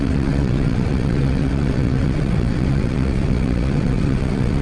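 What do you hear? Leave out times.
Nova Bus LFS diesel engine idling steadily, heard from inside the bus.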